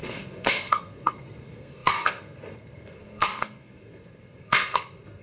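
Hammer knocking on an HID headlight ballast: four sharp, loud strikes about a second and a third apart, with lighter taps in between. The ballast has just been heated, and the blows are meant to jolt its internal parts as a trick to revive the dead ballast.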